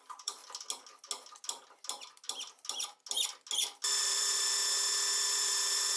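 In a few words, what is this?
lathe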